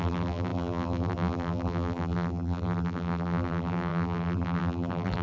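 Steady roar of ocean surf breaking.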